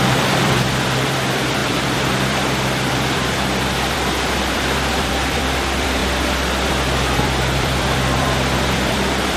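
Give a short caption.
Water in a city plaza fountain splashing and rushing in a steady, dense hiss, with a low hum underneath.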